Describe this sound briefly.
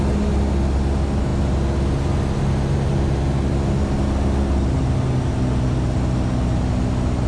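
Light single-engine airplane's piston engine and propeller droning steadily inside the cabin on final approach to landing.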